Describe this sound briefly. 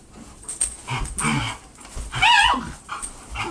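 Dogs play-fighting: scuffling and whimpering.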